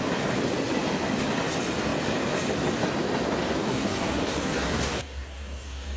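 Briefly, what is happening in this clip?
CN diesel-hauled freight train passing close at speed.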